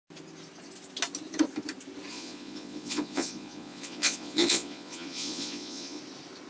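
Workshop handling sounds: several sharp clicks and knocks, the loudest two about a third of the way in and past the middle, as a softwood board is shifted against a table-saw fence and a steel tape measure is laid along it, over a faint steady hum.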